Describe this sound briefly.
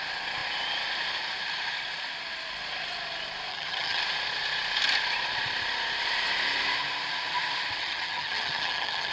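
Indoor go-kart running, heard from a camera mounted on the driver: a steady whirring hiss whose pitch rises and falls faintly with speed.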